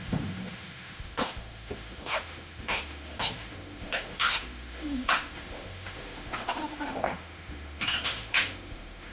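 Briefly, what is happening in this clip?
Metal ladle scraping and clinking against a wok in irregular strokes while stir-frying shredded green papaya in soy sauce.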